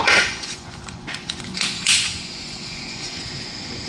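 Handling noise from soldering work on wiring: a sharp click near the start, then two lighter clicks about two seconds in, the second followed by a short hiss, over a faint steady hum.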